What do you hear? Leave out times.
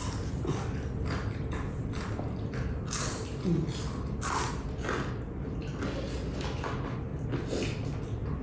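Chewing and crunching of crispy fried street snacks close to the microphone: irregular crisp crunches and mouth sounds, a few of them louder.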